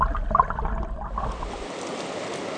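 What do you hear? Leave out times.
River current heard underwater: a muffled gurgling rush with a heavy low rumble.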